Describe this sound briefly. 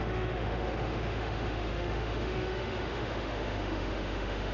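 Diesel engine of a Thaco Forland truck loaded high with acacia logs, running steadily under heavy load as it crawls up a steep dirt track.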